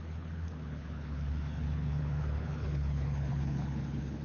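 A motor vehicle's engine passing close by: a low hum that swells to a peak about three seconds in, then eases off.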